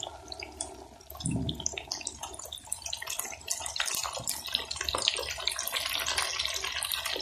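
Diced potatoes deep-frying in hot oil in a wok: a dense crackling sizzle of many small popping bubbles, growing louder from about two and a half seconds in.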